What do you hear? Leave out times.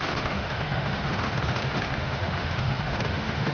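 Chopped garlic sizzling in hot oil in a wok: a steady hiss full of fine crackles and pops.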